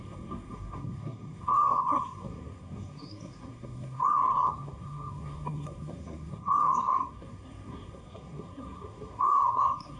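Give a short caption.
Zebra dove (perkutut, local Javanese type) cooing.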